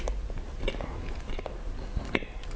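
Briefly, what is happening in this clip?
Close-miked eating sounds: biting into and chewing a flaky pastry dipped in a dark sauce, with many sharp mouth clicks and crackles.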